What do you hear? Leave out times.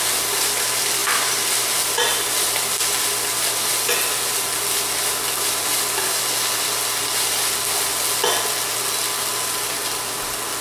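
Celery and dried tofu strips sizzling as they are stir-fried in a pot with a wooden spatula, with a few light knocks of the spatula against the pot.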